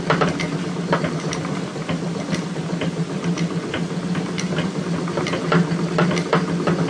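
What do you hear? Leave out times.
Spinning wheel being treadled during long-draw spinning.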